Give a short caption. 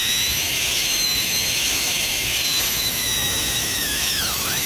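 Dental handpiece with a diamond bur whining steadily while it cuts the functional cusp bevel on a typodont molar, with a hiss behind the whine.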